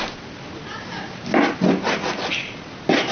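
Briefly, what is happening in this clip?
Kitchen knife slicing through raw chicken breast, each cut ending in a soft knock of the blade on the cutting board, in a series of separate strokes, some in quick pairs.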